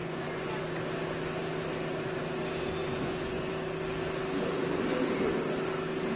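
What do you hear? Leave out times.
R62A subway car rolling and braking to a stop in a station.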